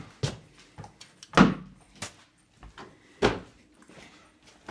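An interior house door being pushed and knocked, a handful of separate knocks and thumps with the loudest about one and a half seconds in and again about three and a half seconds in.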